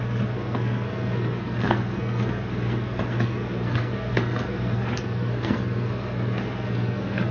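Metal spatula scraping and tapping on a metal ice-cream cold plate, a few sharp scrapes and clicks a second as the frozen ice cream is smoothed flat, over the steady low hum of the plate's refrigeration machine.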